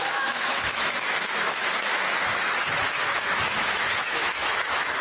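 Audience applauding steadily, dense clapping with no break.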